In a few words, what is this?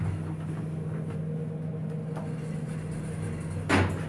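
elevator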